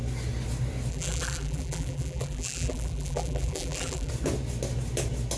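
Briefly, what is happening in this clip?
Shaving brush worked over a face already covered in shaving cream: soft, repeated scratchy brushing of bristles on lathered skin.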